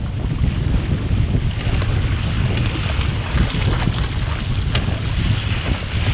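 Strong wind buffeting the microphone, over water rushing and splashing along the hull of a sailing canoe moving fast through choppy water.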